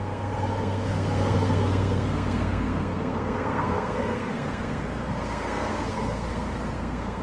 Canyon Park, Boulder, CO, USA - Roadside Chillin